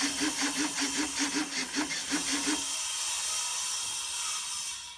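Model airplane's elevator servo being driven back and forth, buzzing in quick pulses about five times a second. About three seconds in the pulsing gives way to a steadier hiss, which stops shortly before the end.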